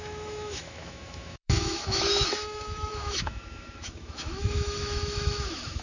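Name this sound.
RC wheel loader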